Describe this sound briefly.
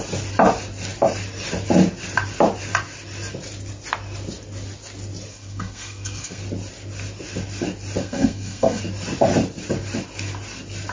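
Rolling pin rolling out small rounds of yeast dough on a floured granite countertop: irregular knocks and rubbing as the pin is set down, rolled and lifted, over a steady low hum.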